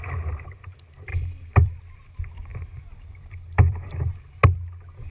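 Kayak paddling: water splashing and swishing off the paddle blades, with sharp knocks about one and a half, three and a half and four and a half seconds in and low thumps on the plastic hull.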